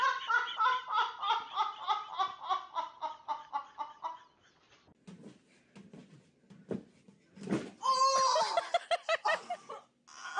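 Hearty rhythmic laughter, about five bursts a second, falling in pitch and fading out over about five seconds. Some light knocks follow, then a sharp thud about seven and a half seconds in, followed by a burst of voice.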